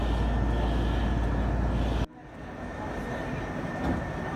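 Interior noise of a moving Otokar city bus: a steady heavy low rumble of engine and road. About halfway it cuts off abruptly and gives way to a quieter, lighter ride noise.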